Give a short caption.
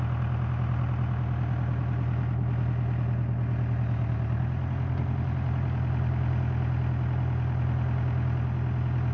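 Case 580 Super K backhoe's Case 4-390 four-cylinder diesel engine running steadily at idle.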